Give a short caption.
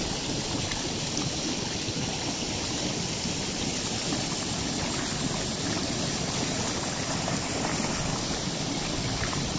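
Monsoon-fed waterfall rushing steadily over a rock ledge, heard from right at its brink.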